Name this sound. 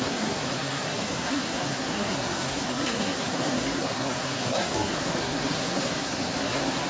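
machine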